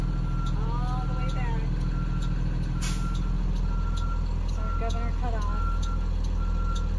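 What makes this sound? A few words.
backup alarm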